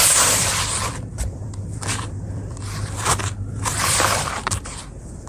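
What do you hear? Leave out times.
A hand raking, scooping and crumbling dry, lumpy cement powder in a plastic tub: gritty crunching and scraping in several bursts.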